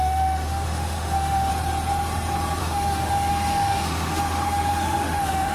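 Eicher 557 tractor running under load with the PTO-driven Agristar mulcher spinning as it shreds rice straw: a steady high whine from the mulcher drive over the low drone of the tractor engine.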